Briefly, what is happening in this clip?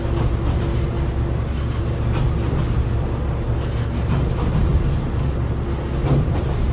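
Running sound inside a Kanbara Railway Moha 31 electric railcar under way: a steady rumble of wheels on the track with scattered rail-joint clicks.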